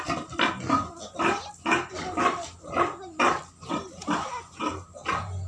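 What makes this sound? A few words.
pig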